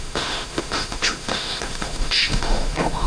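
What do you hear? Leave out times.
Trading cards handled and slid through a stack: several short, soft scrapes and light clicks of card stock rubbing together.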